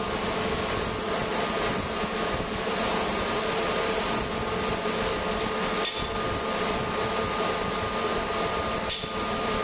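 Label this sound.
machinery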